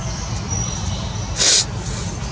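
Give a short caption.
Forest ambience: a steady low rumble with faint high bird chirps.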